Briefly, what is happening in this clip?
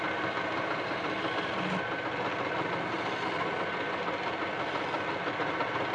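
Wood lathe running steadily, its motor giving a constant hum, while a hand-held turning chisel cuts and scrapes the spinning wooden spindle.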